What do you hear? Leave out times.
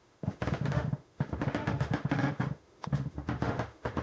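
Creaky wooden floorboards creaking under someone walking on them.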